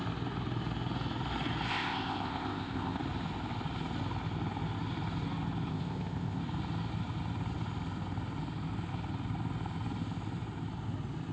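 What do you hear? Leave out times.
Helicopter running on the ground.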